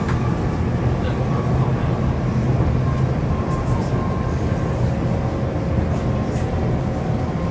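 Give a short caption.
A Stockholm metro train running between stations, heard from inside the car: a steady low rumble of wheels and carriage, with a faint steady whine above it.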